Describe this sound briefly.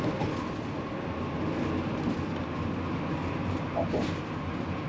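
Steady road and engine noise inside a motorhome cab at highway speed, with a faint steady hum and occasional light knocks.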